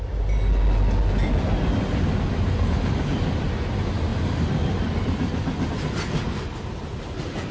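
Rumble of a passing train, loud from about half a second in and slowly fading over the last few seconds.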